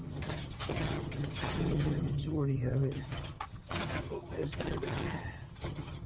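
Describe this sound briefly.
Hands rummaging through dumpster trash of plastic packaging, cardboard and small electrical parts: rustling and clattering with many small clicks.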